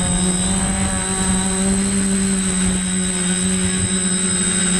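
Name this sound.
quadcopter drone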